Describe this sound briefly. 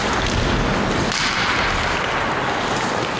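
Ice hockey play on an indoor rink: a steady hiss of skates on the ice with scattered sharp clacks and knocks of sticks and puck.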